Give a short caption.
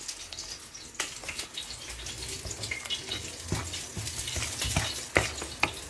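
Wooden spoon stirring a wet, grainy mixture in a plastic bowl: a steady wet scraping and squishing with sharp knocks of the spoon against the bowl now and then.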